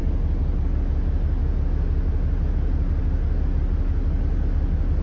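A loud, steady low rumble with a hiss over it, starting abruptly with a brief click.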